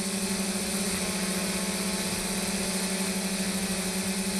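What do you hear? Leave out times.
Quadcopter's DJI 2212 brushless motors and 9450 propellers humming steadily in flight, heard close up from the camera mounted on the drone, with a low rumbling noise underneath.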